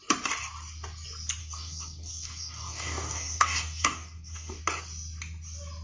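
Metal spoon scraping and clinking against a plate while rice porridge is scooped up, with several sharp clinks and chewing sounds in between, over a low steady hum.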